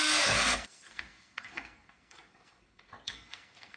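Cordless drill driving a screw into a metal blind bracket, its motor whine rising and then sagging before it stops about a second in. Light scattered clicks and knocks follow as the blind's plastic headrail is handled up into the brackets.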